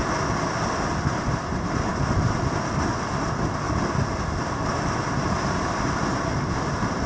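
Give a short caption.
Steady, unbroken drone of motorcycle engines.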